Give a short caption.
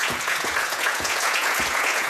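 Audience applauding, building quickly from a few claps to steady clapping.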